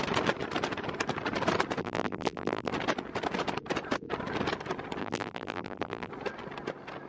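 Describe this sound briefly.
Wind rushing over the microphone on a motorcycle at road speed.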